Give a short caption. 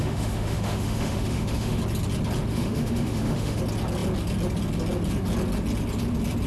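Stock car's V8 engine running slowly and steadily with a constant low drone, loud inside the cockpit as the car rolls at low speed on pit road.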